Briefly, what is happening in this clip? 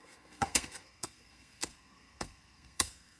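Steady chopping.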